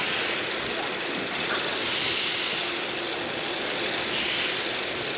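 Cup sealer and coding conveyor line running: a steady, loud mechanical noise of conveyors carrying filled plastic cups, with a higher hiss that swells now and then.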